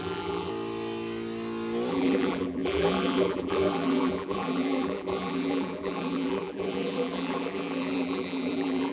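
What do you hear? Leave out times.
Car engine revving hard during a burnout.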